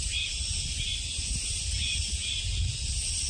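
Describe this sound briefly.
Forest insects chirping in steady, evenly repeating high pulses, over a low, fluctuating rumble.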